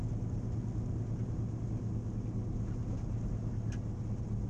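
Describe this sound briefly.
Vehicle driving at steady speed on a paved road, heard from inside the cabin: a constant low engine hum with tyre and road noise.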